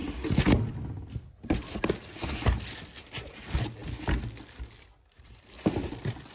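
Packaging being handled: plastic wrap rustling and foam packing inserts rubbing against a cardboard box as a boxed subwoofer is unpacked, with irregular knocks and thuds about once a second.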